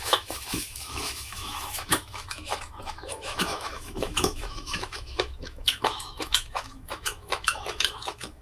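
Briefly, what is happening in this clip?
Close-up eating sounds of a man biting and chewing meat off a chicken drumstick, with many short mouth clicks and smacks.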